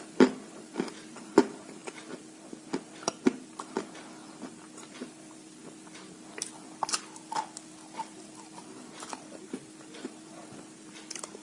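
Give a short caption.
Dry white chalk pieces being bitten and chewed close to the microphone: irregular sharp crunches and cracks.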